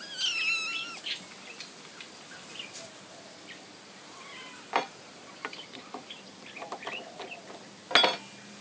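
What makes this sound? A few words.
birds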